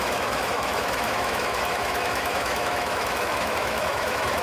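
Canal barge's inboard engine running, heard close up in the engine room, with a loud, steady, rapid clatter.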